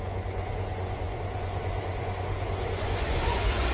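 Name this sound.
diesel locomotive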